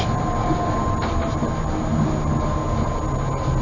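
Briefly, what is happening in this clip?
Tatra T3 tram running, heard from inside, with a low rumble and a motor whine that falls slowly in pitch as the tram slows.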